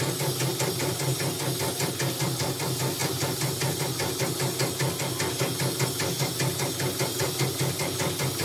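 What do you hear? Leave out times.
CNY portable embroidery machine stitching a design: a fast, even needle rhythm over the hum of its motor, running smoothly on test.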